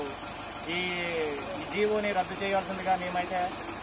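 A man's voice speaking, over an engine idling steadily in the background.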